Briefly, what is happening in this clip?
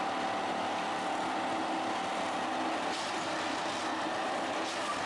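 Plasser Unimat 3S points-and-crossing tamping machine at work, its engine and hydraulics running loudly and steadily while the vibrating tamping tines are driven into the ballast beside the sleepers. A few sharp knocks stand out now and then.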